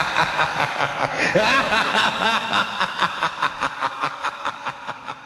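A person laughing in quick, even bursts of about four or five a second, fading out toward the end.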